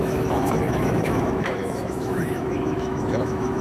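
Ballpark background between pitches: faint distant voices over a steady hum and a low, even rumble, with one small sharp knock about one and a half seconds in.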